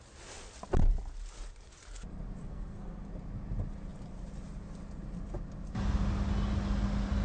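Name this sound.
car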